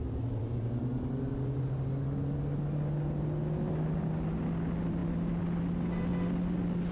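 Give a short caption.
Two drag-race cars, a single-turbo 2JZ Toyota Supra and a supercharged Mustang Cobra, running at low revs with the pitch drifting up and down while staging.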